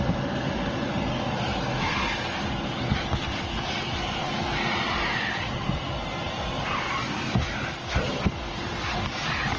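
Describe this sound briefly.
Vacuum cleaner running steadily, its pitch swelling now and then as the nozzle is worked over carpet.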